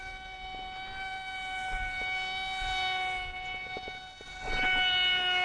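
Small electric motor and propeller of a toy foam glider running at a steady high-pitched whine while held in the hand, getting louder about four and a half seconds in.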